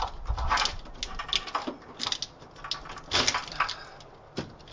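Irregular clicks, knocks and short scrapes of parts being handled by hand on an LS1 cylinder head. A low rumble runs under the first second.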